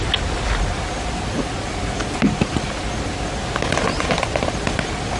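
Scattered sharp taps and knocks: a few light clicks at the start, one loud knock nearly two and a half seconds in, and a quick run of taps between about three and a half and four and a half seconds in.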